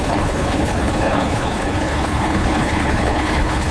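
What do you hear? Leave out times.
Scania N113CRB bus's rear-mounted engine and Voith automatic gearbox running steadily at cruising speed, heard from inside the saloon as a steady low drone with road and rattle noise.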